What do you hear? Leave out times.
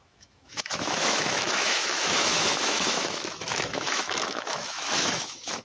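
Potting mix poured from a plastic bag into a plastic bucket of soil.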